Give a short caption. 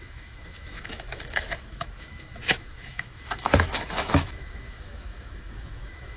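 Hinged plastic jewellery display boxes being handled.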